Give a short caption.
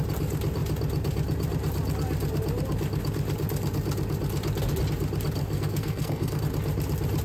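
Fishing boat's engine running steadily with a fast, even low throb. A few sharp knocks sound over it.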